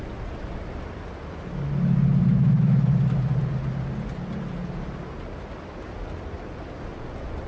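A low, steady drone swells up about one and a half seconds in and fades away over the next few seconds, over a faint hiss.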